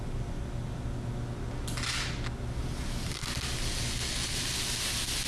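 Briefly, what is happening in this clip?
Santoku knife chopping a red bell pepper on a wooden cutting board.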